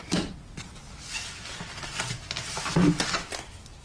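Kit parts being handled on a workbench: a sharp tap as a small item is set down, a soft rustle, then a knock about three seconds in followed by brief rustling as a rolled sheet of protective film is slid out of its packaging tube.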